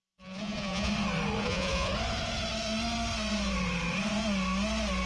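FPV quadcopter's brushless motors and propellers whining, the pitch wavering up and down as the throttle changes; the sound cuts in abruptly about half a second in.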